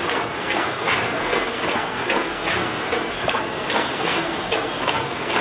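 A 600-horsepower Snow-Holly Works Worthington horizontal reciprocating natural gas engine running steadily, with an even, clockwork-like clatter of about two knocks a second over constant mechanical hiss.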